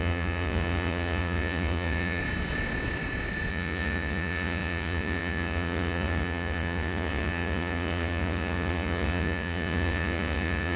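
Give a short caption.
Electric motor and propeller of a Slow Stick radio-control plane at full throttle in a climb, picked up by its onboard camera: a steady high whine over a rushing propeller and airflow noise. No change in pitch or level.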